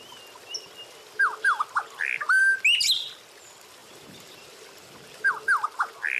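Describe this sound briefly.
Golden-winged cacique singing.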